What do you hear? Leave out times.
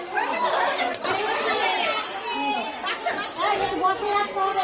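A young girl crying and wailing as she gets a vaccine injection, over several women chattering around her.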